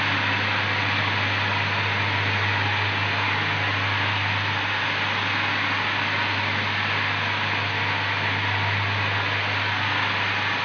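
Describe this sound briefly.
Arm-mounted marble polishing machine running steadily, its spinning polishing pad grinding across a wet marble slab: a steady low motor hum under a continuous hiss.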